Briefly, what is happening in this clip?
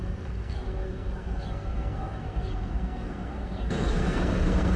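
Class 387 electric train pulling into a station platform: a steady low rumble with a faint motor whine.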